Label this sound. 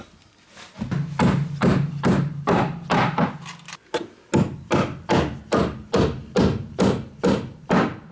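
hammer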